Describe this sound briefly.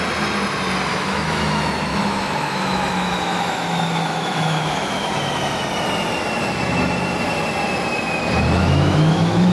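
Supercharged V8 of a 2006 Ford Mustang running on a chassis dyno, with a high whine over the engine.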